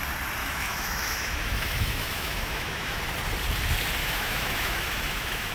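Steady splashing of an outdoor fountain's water jets, with wind gusting on the microphone twice; it fades out near the end.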